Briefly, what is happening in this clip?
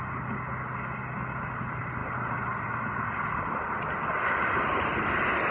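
Street traffic: a steady vehicle hum.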